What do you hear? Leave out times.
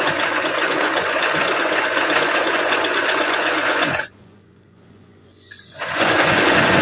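Sewing machine stitching satin-stitch embroidery on fabric in a steady run.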